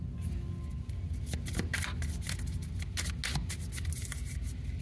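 A deck of oracle cards being handled and shuffled, giving faint, irregular card flicks and clicks, a couple of them louder.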